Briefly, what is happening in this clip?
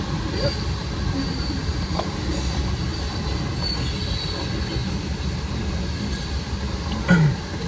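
A freight train of tank cars rolling past at a grade crossing: a steady rumble of steel wheels on rail.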